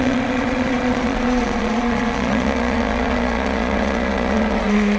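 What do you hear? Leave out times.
Racing motorcycle engine heard onboard through a lap, its note rising and falling with the throttle and gear changes over a steady rush of wind noise.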